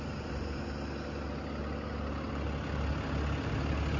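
Cummins 6.7-litre turbo diesel in a Ram 5500 idling steadily, a low even rumble that grows a little louder near the end.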